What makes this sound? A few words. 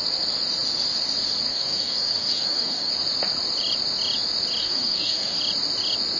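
insects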